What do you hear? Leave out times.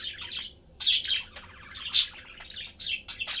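Pet budgerigars chattering.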